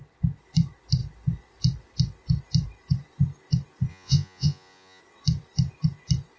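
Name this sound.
mallet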